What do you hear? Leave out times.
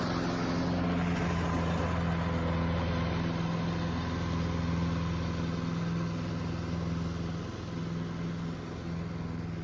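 Toro ProStripe 560 walk-behind rotary mower's engine running steadily under load while mowing.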